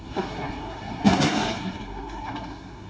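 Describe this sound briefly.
JCB 3DX backhoe loader's diesel engine running under working load, its note stepping up and down as the digging hydraulics work.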